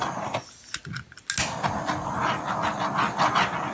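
Handheld butane torch being held over a wet acrylic pour. After a few light clicks, it snaps on with a sharp click about one and a half seconds in, then hisses steadily as it plays over the wet paint.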